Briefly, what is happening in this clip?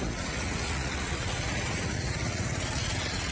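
Motorbike engine running steadily while riding through street traffic, with wind noise on the microphone.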